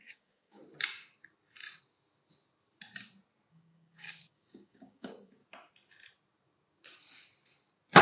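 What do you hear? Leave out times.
Small metallic clicks and scrapes of a screwdriver backing out the gear-case screws of a Hitachi G18DSL cordless angle grinder.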